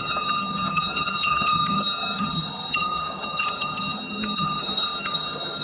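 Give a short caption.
Several cowbells on grazing cattle clanking and ringing continuously, with many overlapping strikes.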